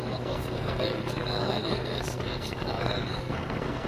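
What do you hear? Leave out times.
Kawasaki Ninja 250's carburetted parallel-twin engine running at a steady pace while riding, with wind rushing over the handlebar-mounted microphone.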